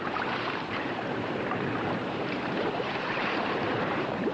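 Boat at sea: a steady rushing noise of motor, water and wind together.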